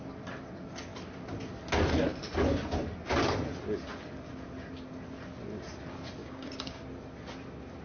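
Bass being put into a plastic laundry basket on a weigh-in scale: three loud thumps and rattles about two to three and a half seconds in, against a low steady background.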